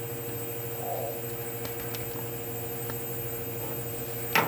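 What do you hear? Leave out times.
Steel workholding parts (a serrated step block, threaded stud and strap clamp) being handled and set in place on a mill table: a few short metal clinks and knocks.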